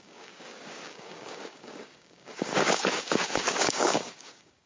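Close rubbing and crackling of a cat's fur against the phone's microphone: faint at first, then a loud cluster of crackles from about halfway through that stops suddenly shortly before the end.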